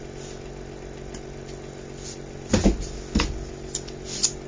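Plastic wrestling action figure handled by hand: a few short clicks and knocks in the second half, over a faint steady hum.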